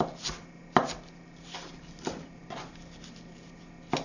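Chef's knife chopping a stack of perilla leaves on a cutting board: about six separate knife strikes, unevenly spaced.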